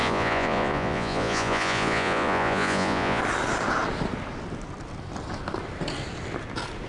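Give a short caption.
Ice hockey practice: skate blades scraping and carving on the ice, with sharp clacks of sticks and puck striking, several of them loud. Players call out now and then.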